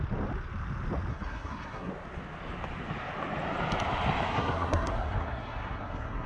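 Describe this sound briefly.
Wind rushing over the microphone of a moving bicycle.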